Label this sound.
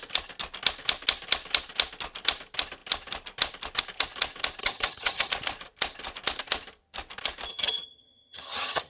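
typewriter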